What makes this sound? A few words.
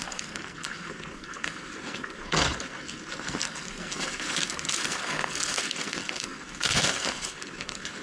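hand saw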